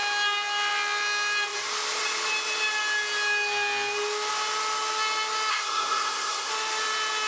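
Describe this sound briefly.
Handheld wood router running a flush-trim bit along the edge of a wooden cabinet panel, trimming it to a taper: a steady high-pitched motor whine that dips slightly in pitch a few times as the bit takes the cut.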